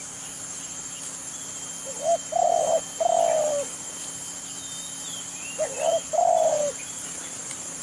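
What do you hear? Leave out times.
Spotted dove (tekukur) cooing.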